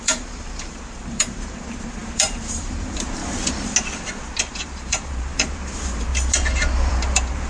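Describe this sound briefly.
Hand ratchet with a socket clicking as it turns bolts on an EGR valve.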